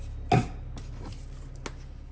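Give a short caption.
Seasoning being shaken from a container onto raw chicken drumsticks in a stainless steel bowl.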